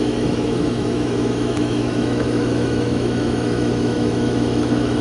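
Steady low hum and hiss of room tone, with no stitching heard.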